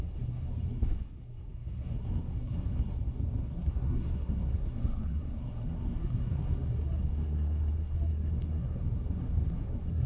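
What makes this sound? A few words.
jet airliner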